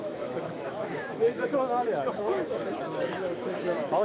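Indistinct chatter of several people talking at once, a crowd murmur with no single clear voice.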